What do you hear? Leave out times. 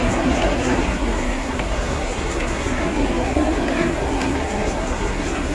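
Insects chirping in rhythmic groups of short, high pulses, with scattered lower chirps, over a steady low background noise.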